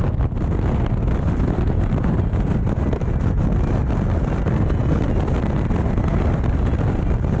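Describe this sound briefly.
Steady wind rush over the microphone from an Indian Chieftain V-twin motorcycle cruising at highway speed, with the engine and road noise running underneath.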